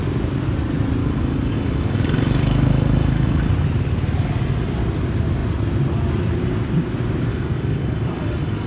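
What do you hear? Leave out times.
Street traffic.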